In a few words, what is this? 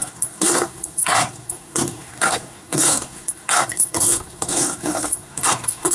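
spoon stirring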